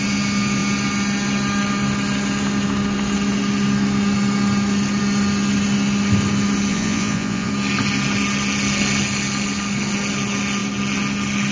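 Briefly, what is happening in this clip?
Water-cooled CNC router spindle milling an aluminium sheet, running steadily with a pitched hum over the noise of the cutter.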